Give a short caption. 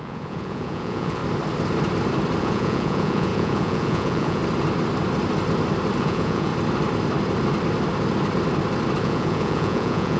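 CFR diesel-electric locomotive approaching and passing while hauling a train of coal hopper wagons.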